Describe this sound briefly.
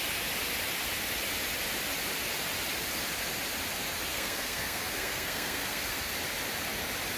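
Water rushing over a low concrete weir on a shallow river: a steady, even rush of white water.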